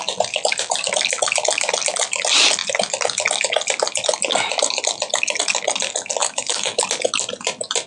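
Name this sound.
clicking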